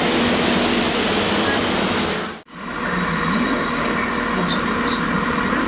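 Diesel multiple-unit trains at a station platform: a departing unit's engines and wheels run with a steady low hum, cut off abruptly about two and a half seconds in. After the break comes the steadier diesel hum of another unit approaching, with its pitch gliding up and down and a few brief high squeaks.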